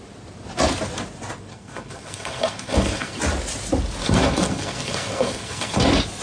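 Rummaging in a cardboard box: items and packaging rustling and knocking against the cardboard, in irregular bursts, with a louder thump about five and a half seconds in.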